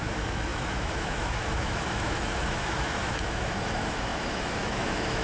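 Steady cabin roar of a Fokker 100 airliner in the climb after takeoff: the rear-mounted Rolls-Royce Tay turbofans and the rush of air past the fuselage, with a faint steady hum running through it.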